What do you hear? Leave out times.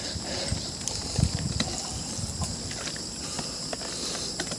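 Bicycle ride up a rough mountain road: a string of irregular clicks and knocks from the bike over a steady low rumble.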